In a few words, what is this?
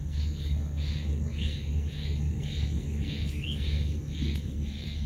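bird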